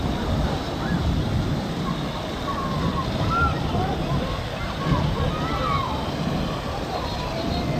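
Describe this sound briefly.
Continuous rush of spraying and splashing water from a water-park play structure's fountains and pouring jets, with many children's voices calling out and chattering in the background throughout.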